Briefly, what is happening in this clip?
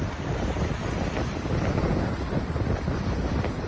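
Heavy wind buffeting the microphone over the steady running of a Kubota tracked combine harvester cutting rice.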